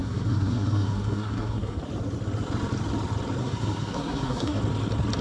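A vehicle engine running steadily under way: a low, even drone with road noise over it.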